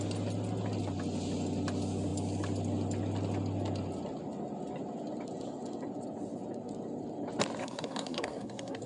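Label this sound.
truck exhaust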